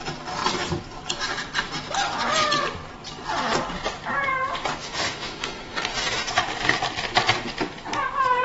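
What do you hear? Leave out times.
Kittens mewing several times in short high cries.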